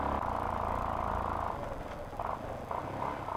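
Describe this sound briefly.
A vehicle's engine running steadily on a rough road, under a continuous loud rushing noise.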